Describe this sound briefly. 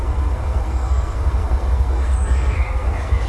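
Birds calling and chirping on and off over a steady low rumble.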